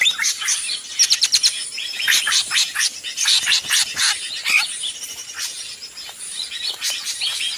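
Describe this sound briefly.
Dense, noisy chorus of many small birds chirping and trilling at once: a bird-lure (pikat) recording built around agitated drongo calls.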